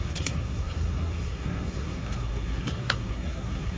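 A few light metallic clinks of a wrench and clamp hardware against a steel milling-machine table, the sharpest about half a second in and another about three seconds in, over a steady low hum.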